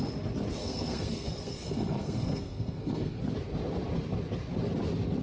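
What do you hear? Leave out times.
Moving passenger train heard from an open coach door: the rumble of wheels on rails.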